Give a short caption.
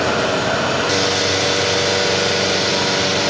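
CNC vertical milling machine running.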